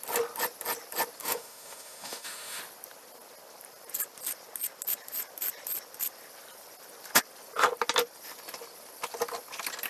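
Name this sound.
file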